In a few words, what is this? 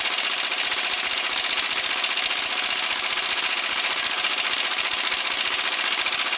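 impact wrench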